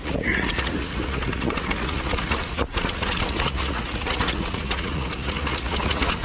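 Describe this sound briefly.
Trek Rail 7 electric mountain bike riding down a dirt singletrack: tyres running over the trail with many small clicks and knocks from the bike rattling over bumps, under steady wind rumble on the camera's microphone.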